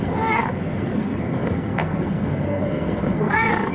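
A tabby stray cat meowing twice for attention: two short meows about three seconds apart, the second one louder.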